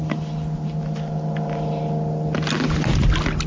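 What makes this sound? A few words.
water splash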